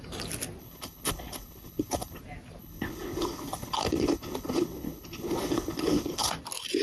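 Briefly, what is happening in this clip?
Close-up crunching of freezer frost and humidifier frost: chewing of the frost and fingers digging through it in a bowl, in many irregular sharp crunches.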